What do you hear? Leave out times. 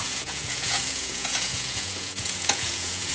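Caul-fat-wrapped meatballs (köfte), tomatoes and green peppers sizzling steadily on a hot griddle plate over a gas hob.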